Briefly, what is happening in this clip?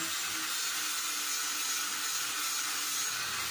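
Hand-cranked bamboo and rattan slicing machine running, its blades slicing bamboo into thin strips with a steady hissing rasp.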